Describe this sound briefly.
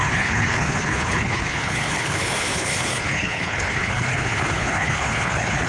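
Diesel engine of a Kato truck-mounted mobile crane running steadily under a heavy lift.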